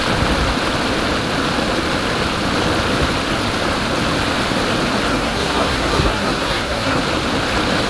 種瓜坑溪, 埔里鎮成功里, Taiwan - Brook
Brook, Standing streams
Puli Township, Nantou County, Taiwan, 19 April 2016, 14:32